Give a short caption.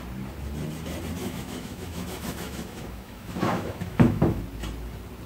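A utility-knife (cutter) blade slicing and carving through thick upholstery foam in long strokes, a soft scraping rasp.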